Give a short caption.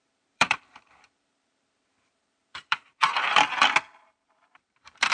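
LEGO Technic plastic pieces being handled and snapped together.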